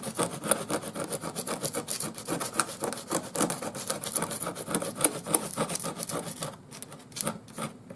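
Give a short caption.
Metal putty knife scraping glued-down roadway material off a model railroad layout in rapid, rasping strokes, the glue softened with water and alcohol.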